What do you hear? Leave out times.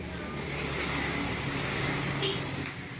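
A steady low engine hum, with indistinct voices over it now and then.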